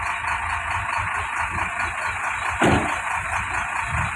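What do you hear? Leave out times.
Heavy diesel semi-tractor truck.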